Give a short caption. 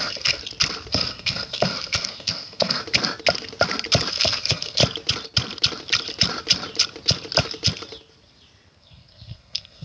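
Wooden pestle pounding dried red chillies and garlic in a deep mortar: a quick, steady run of dull blows.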